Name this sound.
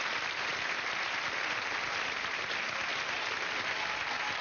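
applause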